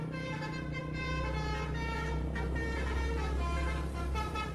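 Indonesian 'telolet' multi-tone bus horn playing a quick run of notes, over the low, steady running of a bus engine.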